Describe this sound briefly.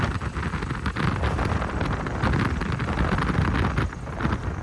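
Small Cub-style light aircraft's engine and propeller running at high power during a takeoff roll on grass, heard from inside the cockpit with wind rushing over the microphone.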